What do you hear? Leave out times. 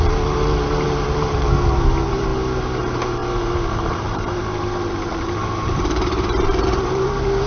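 Yamaha DT125 YPVS two-stroke single-cylinder engine running under way at a steady level.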